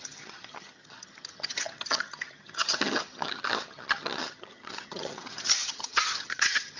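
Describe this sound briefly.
Close-up eating sounds: crisp fuchka (panipuri) shells crunching and crackling as they are bitten and chewed, in a steady run of sharp crackles.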